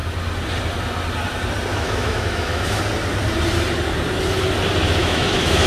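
Motorised pit lift platform with a roller deck lowering, its drive running with a steady low hum. A hissing noise swells and the sound grows louder near the end.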